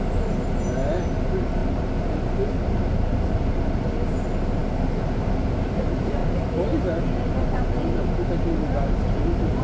Paisagem sonora do interior de um ônibus que vai da Joaquim até a Av. Santo Amaro no horário de almoço.
São Paulo - SP, Brazil, 22 September 2018